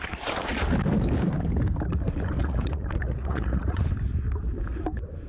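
A person plunging into the water with a splash about half a second in, then muffled rushing water and bubbling heard from underwater.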